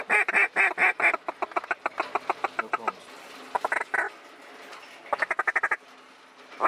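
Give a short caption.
Hand-blown duck call from the blind, sounding about ten runs of rapid quacking notes with short pauses between them, calling to ducks circling overhead.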